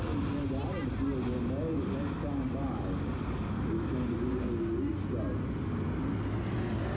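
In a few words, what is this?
race car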